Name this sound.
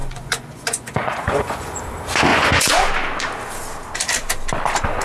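air rifle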